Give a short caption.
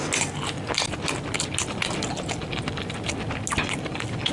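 A person chewing and biting a mouthful of food close to the microphone, with frequent sharp, irregular crunchy clicks.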